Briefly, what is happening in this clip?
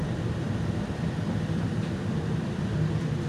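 Solaris Urbino 18 articulated city bus running, a steady low engine and drivetrain hum heard inside the passenger cabin.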